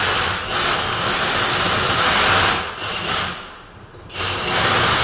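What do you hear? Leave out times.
Electric drill boring into a wall, running in three long spells with short pauses.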